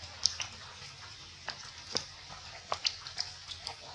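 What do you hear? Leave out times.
Baby long-tailed macaque eating chopped fruit from a metal tray: faint, irregular chewing and lip-smacking clicks, a few of them sharper.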